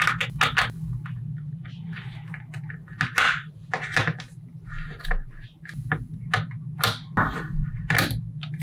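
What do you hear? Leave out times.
Small magnetic balls clicking and clacking as they snap together and are set down on a hard tabletop. The sharp clicks come irregularly, some in quick clusters, with a few longer clattering bursts.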